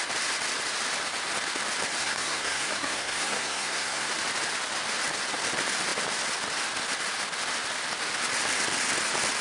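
Steady rushing wind and road noise on the microphone of a camera mounted on a motorcycle cruising at motorway speed, with no clear engine note.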